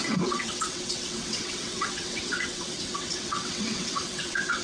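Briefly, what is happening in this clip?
Cat urinating into the water of a toilet bowl from the seat: faint, irregular drips and trickles.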